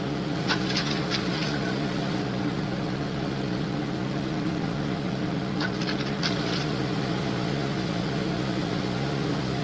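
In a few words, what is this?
electrical hum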